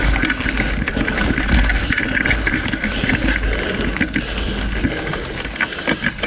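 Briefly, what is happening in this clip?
Mountain bike riding over a bumpy dirt and grass trail, heard from a camera on the handlebars: wind rumbling on the microphone, with continual small rattles and knocks from the bike over the rough ground.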